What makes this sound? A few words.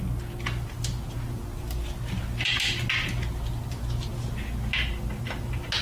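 ratchet wrench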